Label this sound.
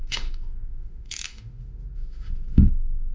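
crimp tool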